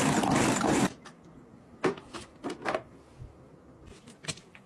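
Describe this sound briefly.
Handling noises of household gadgets being used.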